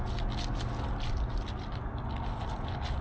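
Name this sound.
ground cover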